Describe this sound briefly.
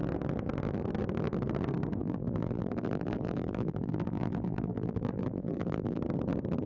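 Falcon 9 first stage, its nine Merlin 1D engines firing during ascent, heard from the ground as a steady, loud, crackling rumble.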